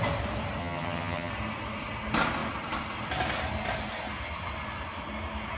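Queensland Rail NGR electric multiple unit running away down the line, its sound slowly fading. A short cluster of sharp clicks and rattles comes about two and a half seconds in.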